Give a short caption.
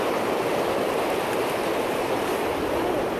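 Shallow mountain stream rushing over boulders and rocks, a steady even rush of water.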